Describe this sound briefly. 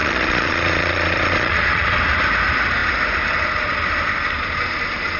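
Racing kart engine heard onboard, climbing in pitch as it accelerates down the straights and dropping abruptly when the throttle is lifted, several times over. Under it runs a steady hiss of tyre spray off the wet track.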